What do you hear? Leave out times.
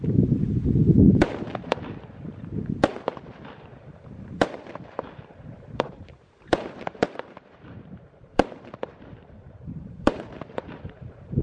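Consumer firework cake firing its shots one after another.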